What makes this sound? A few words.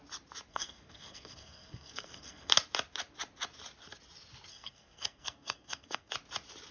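ink pad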